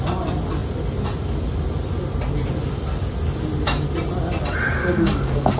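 Restaurant dining-room noise: a steady low hum with scattered light clinks and taps of dishes and cutlery.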